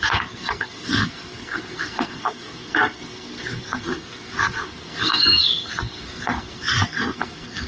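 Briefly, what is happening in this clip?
Kitchen knife shredding cabbage on a cutting board: irregular crisp cuts and taps of the blade on the board.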